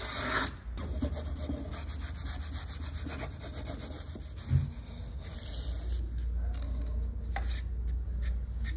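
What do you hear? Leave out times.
Hand sanding: quick back-and-forth strokes of abrasive rubbing a surface.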